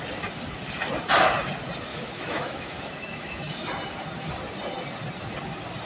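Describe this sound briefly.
Large motor yacht passing close by: a steady low engine rumble under repeated rushing surges of water from its hull wash.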